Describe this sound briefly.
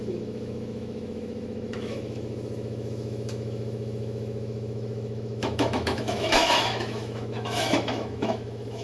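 A metal spoon knocking and scraping against a metal kadai of curry.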